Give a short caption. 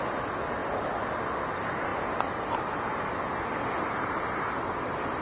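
Steady, high-pitched insect chorus, with a soft hiss beneath and a few faint ticks.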